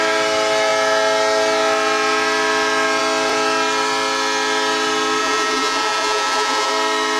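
Ice-hockey arena goal horn blowing one long, steady blast of several notes at once, signalling a home-team goal.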